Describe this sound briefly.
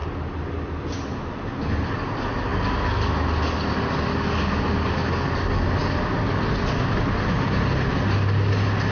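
JR Hokkaido KiHa 150 diesel railcar pulling away from the platform and passing close by, its diesel engine and wheels on the rails getting louder as it gathers speed.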